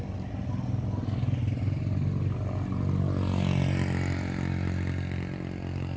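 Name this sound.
vehicle engine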